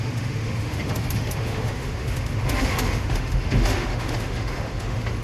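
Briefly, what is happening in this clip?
Truck engine running steadily, heard from inside the cab, with the cab and its fittings rattling and clicking over the road.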